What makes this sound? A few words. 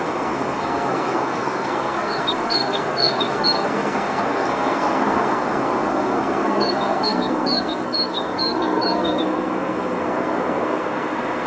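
bird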